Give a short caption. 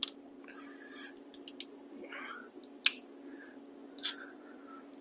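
Scattered sharp clicks and snaps of a handheld wire crimper working a small crimp connector onto a fan wire, with light handling rustle of the wire.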